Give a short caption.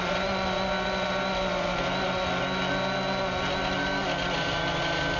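AirDog follow-me quadcopter's electric motors and propellers running in flight, heard close up from the camera mounted on the drone itself: a steady, loud buzz of several tones held at an even pitch.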